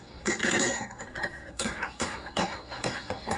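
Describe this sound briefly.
Metal teaspoon clinking against a ceramic bowl and mug while spooning foam.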